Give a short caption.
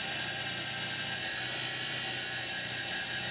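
Wood lathe motor running at a steady speed with a constant whine, spinning a wooden dart blank while it is hand-sanded.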